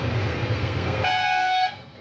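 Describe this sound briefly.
Fire engine driving, heard from inside the cab: steady engine rumble and road noise.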